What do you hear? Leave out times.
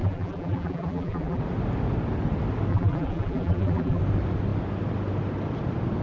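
Low, steady drone of the Ro-Ro ferry Ritsurin No.2's engines as the ship pulls away from its berth, a deep hum carried over a broad rushing noise.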